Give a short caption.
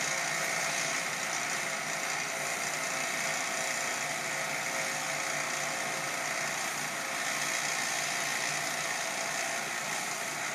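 Commercial power washer running continuously, a steady engine-like drone with a constant hiss over it and no breaks.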